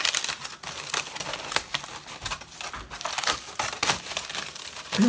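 Aluminium foil crinkling in irregular crackles as it is handled and unfolded by hand.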